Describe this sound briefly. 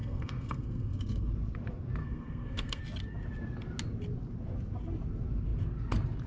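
Scattered metal clicks, taps and scrapes from hands and a tool working the motorcycle side stand's return spring and bracket during fitting.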